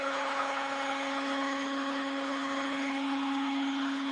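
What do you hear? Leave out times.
Makita router spindle on a CNC machine switched on at mid speed.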